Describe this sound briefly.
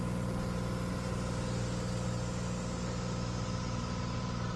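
Light aircraft's piston engine and propeller droning steadily in the cockpit, holding a constant pitch.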